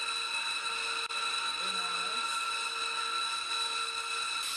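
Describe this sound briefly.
Steady jet turbine whine over a rushing hiss, several high tones held level throughout.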